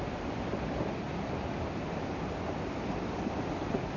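Muddy floodwater of a torrent in spate, carrying silt and debris, rushing past in a loud, steady rush.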